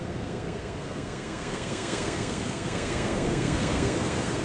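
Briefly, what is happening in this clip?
Sea waves breaking and washing up on a beach.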